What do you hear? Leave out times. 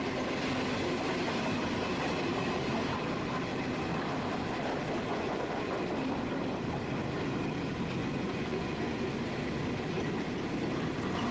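A long wheat train's grain hopper wagons rolling past at a steady speed: continuous wheel-on-rail noise with clickety-clack over the rail joints.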